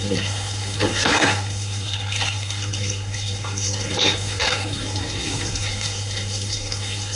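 Kitchen tap running steadily into a stainless steel sink while dishes are rinsed under it, with a few clinks of crockery: the loudest about a second in, two smaller ones a little after the middle. A steady low hum sits under the water.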